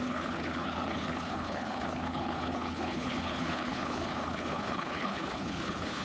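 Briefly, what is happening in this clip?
Helicopter lifting off and flying away, its rotor and turbine engine running loud and steady.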